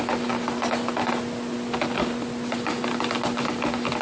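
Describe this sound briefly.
Fingers tapping quickly and irregularly on a cardboard gift box with a clear plastic window, a dense run of light taps.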